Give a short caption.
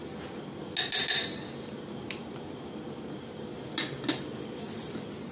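Steel spoon clinking against glass as ice cream is scooped onto a glass mug.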